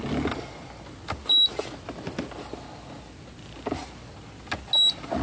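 Feniex 4200 emergency-light controller giving two short, high beeps about three and a half seconds apart as its buttons are pressed, each just after a sharp click. The beeps confirm the light modes being switched on.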